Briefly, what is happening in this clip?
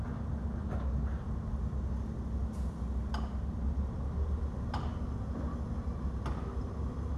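Heavy diesel construction machinery (excavator and dump truck engines) running with a steady low rumble.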